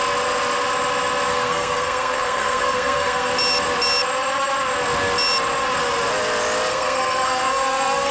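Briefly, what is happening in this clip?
Electric motors and propellers of an FPV aircraft whining steadily, heard from on board, the pitch dipping and rising with the throttle.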